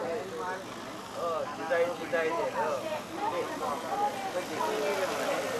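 People talking, with the rotor whir of a large agricultural spray drone lifting off behind them. The whir grows louder near the end.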